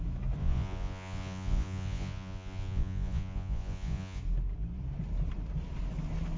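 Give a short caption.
Toyota Land Cruiser KZJ78's 1KZ-T 3.0-litre turbo diesel engine running under load, heard from inside the cab, its pitch rising and falling as the revs change. Tyres churn and splash through wet mud and puddles, a rushing noise that swells at times.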